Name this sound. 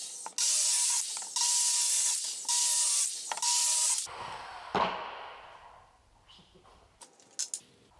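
power saw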